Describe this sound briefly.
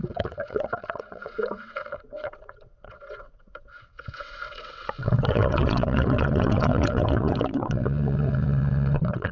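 A scuba diver breathing through a regulator underwater.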